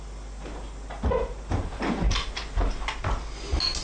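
Footsteps coming closer, about two a second, with a short clink near the end, like a spoon against a bowl.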